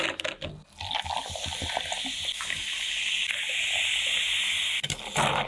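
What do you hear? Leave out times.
Frozen fruit balls clinking into plastic cups of ice.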